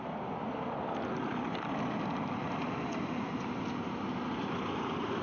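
A car running: a steady noise that slowly grows a little louder.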